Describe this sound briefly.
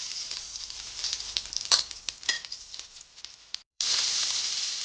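Hot oil sizzling in a wok as pork belly pieces fry and are lifted out.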